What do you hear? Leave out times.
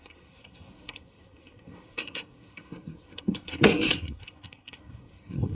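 Wooden double doors of a ger being swung and pushed shut by hand: a series of wooden knocks and clacks.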